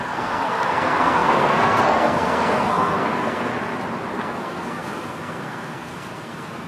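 A motor vehicle driving past: a steady rushing noise that builds to its loudest about one and a half seconds in, then slowly fades away.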